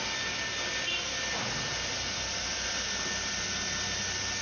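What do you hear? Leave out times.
Thermwood C67 five-axis CNC router running: a steady, high-pitched whine and hiss.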